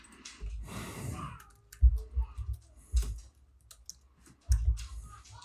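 Typing on a keyboard: faint, scattered key clicks, with a few low thumps in between.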